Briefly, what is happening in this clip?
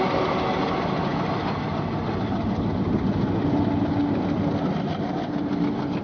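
Twin ALCO WDG 3A diesel locomotives, with 16-cylinder ALCO 251 engines, running under load as they pass.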